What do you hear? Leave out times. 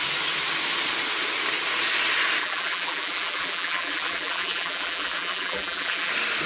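Diced raw chicken breast sizzling in hot oil in a frying pan.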